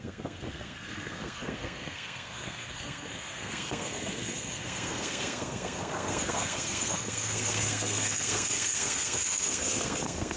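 Lockheed C-130J Super Hercules passing low overhead, its four Rolls-Royce AE 2100 turboprop engines and propellers running with a steady high turbine whine, growing louder as it approaches and goes by.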